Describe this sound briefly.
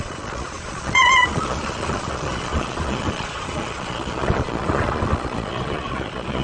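Running noise of a JNR 185 series electric train heard through its open window as it rolls into a station.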